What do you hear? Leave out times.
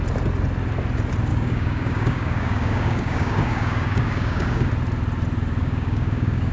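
Golf cart running with a steady low hum.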